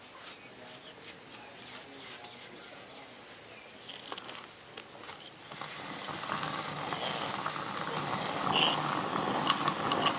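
Hand-turned stone quern splitting pulses: a gritty crackling and rattling of grain crushed between the stones. Faint, with scattered ticks at first, then louder and denser about five and a half seconds in.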